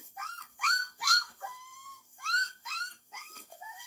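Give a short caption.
Young puppies whimpering.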